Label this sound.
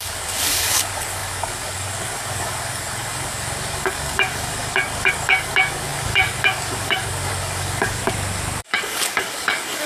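knocking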